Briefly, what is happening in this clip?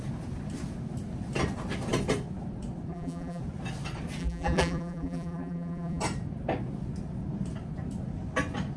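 Scattered knocks and clinks of plates, utensils and pots being handled and set down, about eight of them.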